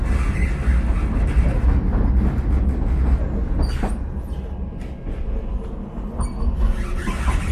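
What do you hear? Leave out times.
Sheffield Supertram tram running along the line, heard from inside the passenger car: a steady low rumble of wheels on rail, with a few clicks and rattles.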